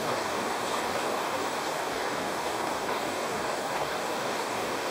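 Steady outdoor ambience, an even hiss, with a few faint, short high chirps.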